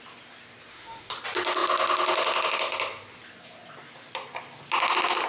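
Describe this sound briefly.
Hammer driving a carving gouge into the wooden spoon's bowl.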